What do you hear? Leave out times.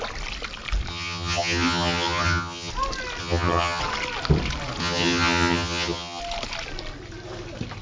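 Water poured from a bowl into a plastic watering can, splashing and trickling.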